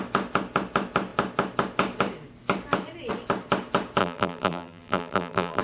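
Steel cleaver chopping squash on a plastic cutting board, in quick, even strokes about four a second, with two short breaks partway through.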